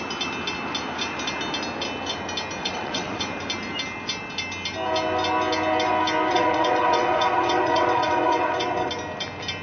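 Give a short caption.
Railroad crossing bells ringing rapidly while an approaching Union Pacific locomotive sounds its multi-tone air horn for the grade crossing.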